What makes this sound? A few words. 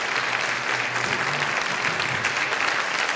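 applause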